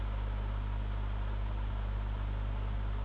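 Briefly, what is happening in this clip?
Steady low electrical hum with a constant hiss, unchanging throughout: background noise of the recording setup.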